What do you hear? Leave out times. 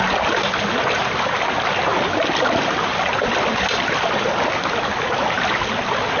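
Shallow river flowing steadily, a continuous rush of water, with a few brief louder splashes.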